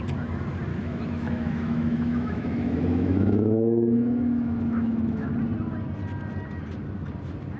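A motor vehicle's engine running nearby. Its pitch rises and it is loudest about three and a half seconds in, then it eases back to a steady hum.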